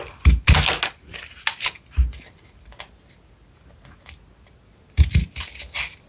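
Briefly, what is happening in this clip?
Scissors snipping through tape-covered paper in a string of short, irregular cuts.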